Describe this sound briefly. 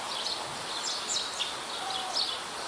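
Small birds chirping and singing in many short calls, over steady outdoor background noise.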